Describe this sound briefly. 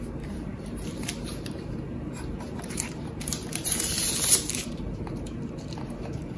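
Clear plastic film being torn and pulled off a robot vacuum's charging base, crinkling as it comes away.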